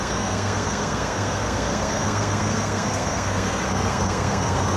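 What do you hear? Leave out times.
Car driving on a city road.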